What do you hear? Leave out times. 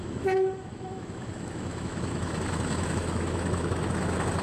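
English Electric Class 40 diesel locomotive approaching under power: its engine rumble builds steadily while a thin turbocharger whistle climbs in pitch.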